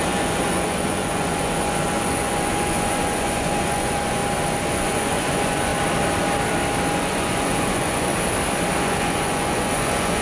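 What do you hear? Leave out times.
Jet turbine noise on an airport apron.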